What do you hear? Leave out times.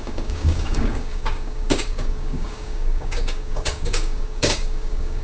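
Typing on the TRS-80 MC-10 computer's keyboard: irregular key clicks, a few louder presses among them, over a faint steady hum.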